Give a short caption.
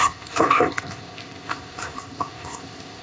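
Stacked disposable bowls being pulled apart and set down on a tabletop: a few light clacks and taps.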